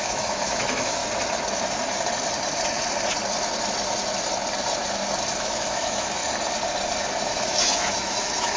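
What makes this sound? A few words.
washing machine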